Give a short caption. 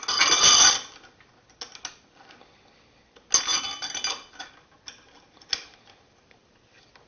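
Steel parts of a homemade bench vise clinking and rattling against each other as the long threaded drive screw is handled and fitted into the vise body. Several separate bouts of metal clatter.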